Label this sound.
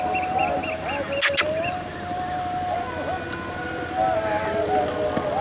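whistle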